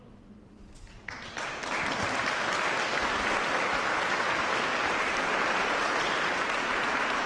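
Audience applauding in a hall, breaking out suddenly about a second in and holding steady.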